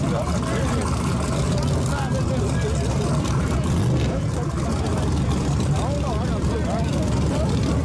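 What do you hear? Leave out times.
A drag car's engine idling steadily, with a deep even rumble, under the loud chatter of a crowd.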